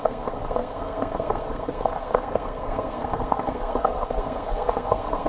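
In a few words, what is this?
sound-design drone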